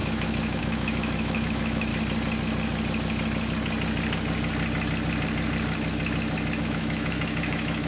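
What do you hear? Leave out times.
Volkswagen T4's 2.4-litre AAB five-cylinder diesel engine idling steadily.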